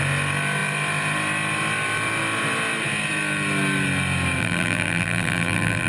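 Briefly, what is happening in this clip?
Race car engine heard from inside the cockpit at racing speed.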